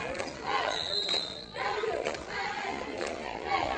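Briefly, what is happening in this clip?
Gymnasium sound during a stoppage in a basketball game.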